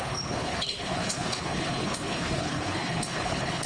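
Light metallic clinks and taps, irregular, about every half second, from handling battery parts in a workshop, over a steady low rumble of street traffic.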